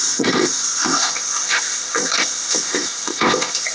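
Kuih getas dough pieces deep-frying in hot oil in a wok, a steady sizzle, while a cooking utensil stirs them and knocks against the pan, the sharpest knocks about half a second in and again near the end.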